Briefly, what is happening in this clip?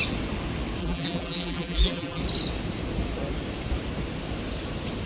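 Small birds chirping in quick bursts over a steady outdoor background hiss.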